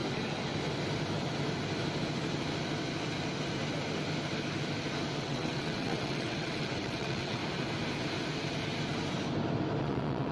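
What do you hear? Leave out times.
VMC1600 vertical CNC machining centre running through a program, with the spindle, axis drives and tool on the work making a steady, dense machine noise.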